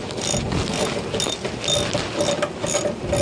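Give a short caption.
Socket ratchet clicking in repeated runs as a 7 mm hex (Allen) bit is turned on a rear brake caliper bolt.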